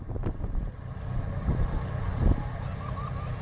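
Antique farm tractor engines running in an uneven low rumble, with wind buffeting the microphone on the moving tractor.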